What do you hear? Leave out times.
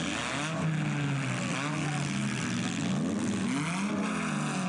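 Several demolition derby cars' engines revving up and down at the same time, their pitches rising and falling over one another as the cars accelerate and back off.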